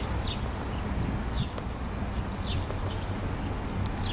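Small birds chirping repeatedly, each call a short chirp falling in pitch, over a steady low rumble.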